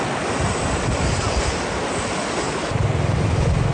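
Fast-flowing floodwater rushing over flooded ground, a steady rush of water. About three seconds in, the low, pulsing hum of an engine joins it.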